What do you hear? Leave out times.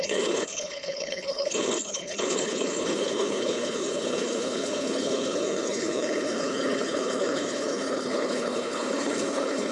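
Traxxas TRX-4 crawler on Traxx rubber tracks driving: the electric motor and gearbox whine steadily, the pitch shifting with speed.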